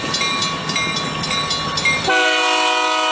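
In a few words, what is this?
train crossing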